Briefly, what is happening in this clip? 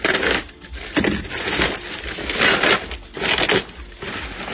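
Plastic packing film and bubble wrap crinkling and rustling as they are pulled off a part.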